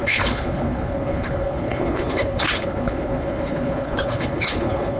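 Pages of a softcover photo book being turned by hand: faint, short paper flicks and rustles, one just after the start, a few together around two to three seconds in, and two more around four seconds in.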